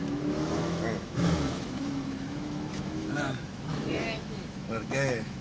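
Indistinct talking over the steady low hum of a motor vehicle, with a louder low swell of vehicle noise about a second in.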